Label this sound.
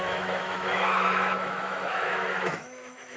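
hand blender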